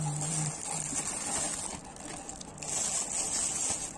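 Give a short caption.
Plastic packaging crinkling as it is handled: a plastic courier mailer is pulled open and the gloves' clear plastic wrap is squeezed. The rustling comes in two spells.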